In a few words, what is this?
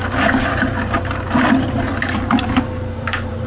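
rocks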